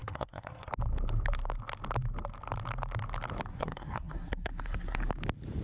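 Heavy rain pelting a bass boat's deck, with many sharp, irregular drop taps over a steady hiss and a low rumble of wind on the microphone. Just before the end it cuts to a steady rush of wind without the taps.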